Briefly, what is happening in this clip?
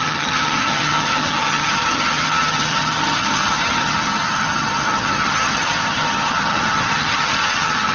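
Engines of small tracked rice-carrying vehicles running steadily as they crawl over rice stubble.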